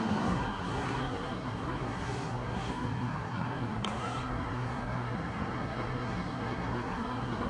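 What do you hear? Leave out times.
Street traffic: cars passing on a multi-lane road over a constant low rumble.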